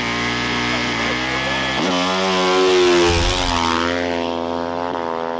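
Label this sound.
dirt bike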